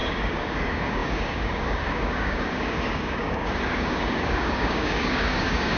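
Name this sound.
diesel locomotive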